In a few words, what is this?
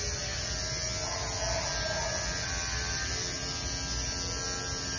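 hair clipper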